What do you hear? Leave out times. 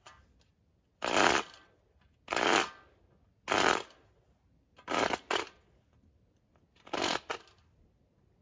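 Wooden-framed bow saw at work.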